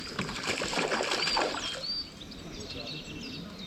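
Small birds chirping and twittering faintly, with short high calls scattered throughout.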